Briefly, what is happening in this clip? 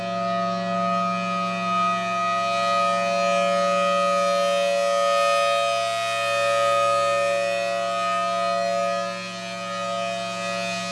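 Federal Signal Thunderbolt 1000AT rotating warning siren sounding a steady alert tone, a held chord from its 5/6 port-ratio rotor. It is loud, and it swells and fades slowly as the rotating horn sweeps toward and away.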